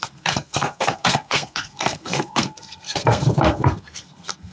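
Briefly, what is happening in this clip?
A deck of tarot cards shuffled by hand: a long run of quick, irregular slaps and taps of the cards.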